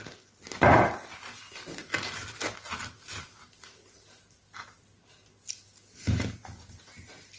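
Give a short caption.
Crisp crust of a freshly baked ciabatta crackling and tearing as hands break the loaf open. There are two long spells of crackling, each ending in a sharp crack.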